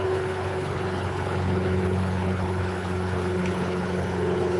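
A steady, low machine hum with several held tones, running without change.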